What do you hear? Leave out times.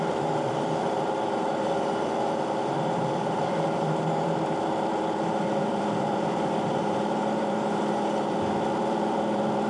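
Simulated diesel engine sound of a 1:16-scale RC military vehicle running steadily at a constant pitch.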